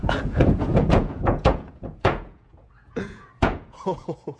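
Feet stomping and jumping on a car's sheet-metal roof: a quick run of heavy thuds for about two seconds, then a pause and one more hard thud.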